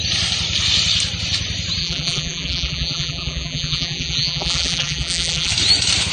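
Outdoor ambience with a steady high hiss and a low steady hum, and leaves rustling as an Asian elephant pulls at foliage with its trunk.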